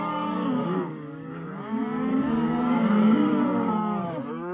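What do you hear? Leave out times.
A herd of cattle mooing, many long calls overlapping with hardly a break, each rising and falling in pitch.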